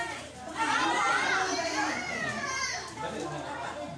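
Children's voices at play, shouting and chattering, with high, gliding calls from about a second in to about three seconds in; adult talk runs underneath.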